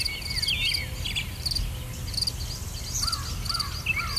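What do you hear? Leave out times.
Insects chirping in a steady, rapid pulse, with many short high chirps scattered over it and a low rumble underneath: a nature ambience track.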